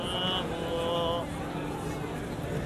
Pl. de la Cathédrale, Strasbourg, Frankreich - blind singer in front of the cathedral
in the evening, many tourists and people, a blind singer collects money.(ambeo headset)